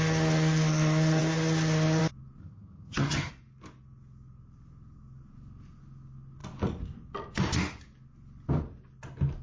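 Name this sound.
floorboards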